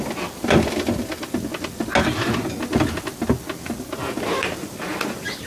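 Hands rummaging in a refrigerator's fruit drawer: a handful of sharp clicks and knocks of plastic and fruit being moved about, over faint handling noise.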